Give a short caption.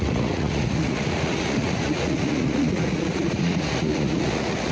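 Baltic Sea surf close by: small waves breaking and washing up and back over a sandy beach as a steady noise with a low rumble.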